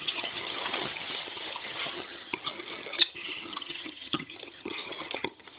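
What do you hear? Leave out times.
Biting and chewing of McDonald's food (a McChicken sandwich, chicken nuggets and fries), with irregular crunches throughout.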